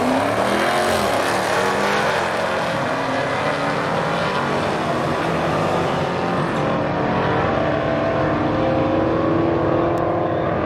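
Modern HEMI V8 drag car accelerating hard down the strip, its engine pitch climbing and dropping through gear changes before settling into a steady run, then fading out near the end.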